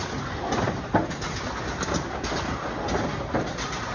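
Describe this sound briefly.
Automatic beer-case cartoning machine running: a steady clatter of irregular metal clicks and knocks with hisses from its air-driven parts, as cartons are erected, loaded with cans, glued and pressed shut.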